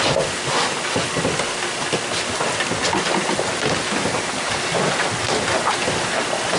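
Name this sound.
communion cups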